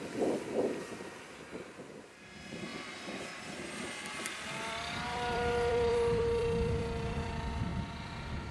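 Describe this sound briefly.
Radio-controlled model airplanes flying overhead, their motors and propellers running with a pitch that rises and falls as they throttle and pass by.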